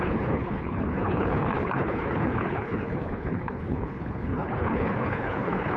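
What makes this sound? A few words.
wind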